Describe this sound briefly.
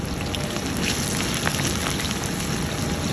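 Sliced onions frying in hot oil in a black iron karahi, a steady sizzle with crackle, stirred with a perforated metal skimmer.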